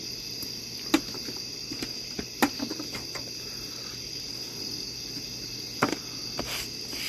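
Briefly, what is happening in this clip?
Steady high-pitched chorus of crickets, with scattered sharp clicks and knocks as raccoons move about and feed on a plastic-sheeted wooden deck.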